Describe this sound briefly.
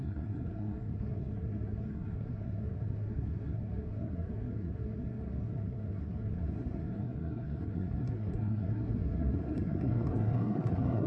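Caterpillar C13 diesel engine of an MCI D4500CL coach.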